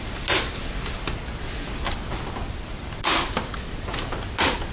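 Plastic screen bezel of a Gateway NV78 laptop being pried off the LCD panel by hand, its clips snapping loose. There are three loud, sharp snaps: about half a second in, a little past three seconds, and near the end. Fainter clicks fall between them.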